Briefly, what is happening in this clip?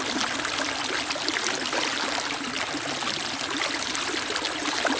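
Shallow stream running over and around rocks: a steady, splashing rush of water with little deep rumble.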